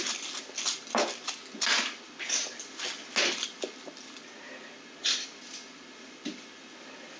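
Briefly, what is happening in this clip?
Foil wrapper of a chocolate egg being crumpled and peeled by hand: irregular short crinkles and crackles.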